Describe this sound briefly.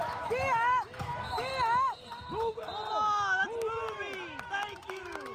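Basketball being dribbled and sneakers squeaking on a hardwood court, with spectators' voices and shouts echoing in a large gym.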